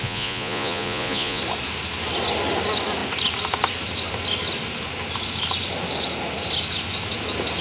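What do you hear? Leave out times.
Rural outdoor ambience: short high-pitched chirps repeating throughout.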